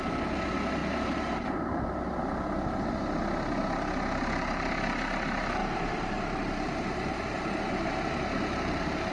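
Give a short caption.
Airbus H145 D3 helicopter hovering and climbing away. Its twin turboshaft engines give a steady whine, mixed with the noise of the five-blade main rotor and the shrouded Fenestron tail rotor.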